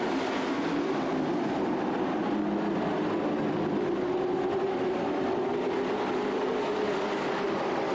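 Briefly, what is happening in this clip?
Dirt-track race trucks running laps together, a loud, continuous engine drone whose pitch wavers slowly up and down.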